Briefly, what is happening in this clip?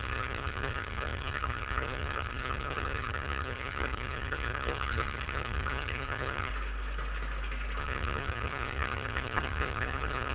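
Steady low hum and hiss with no distinct event: the background noise of an outdoor security camera's microphone.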